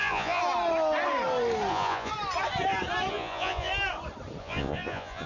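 Crowd chatter: many voices talking and calling out over one another, loud and close.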